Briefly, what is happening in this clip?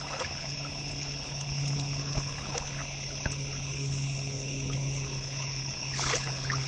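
A hooked catfish being fought on a bent rod and brought to a landing net: scattered clicks and handling noise.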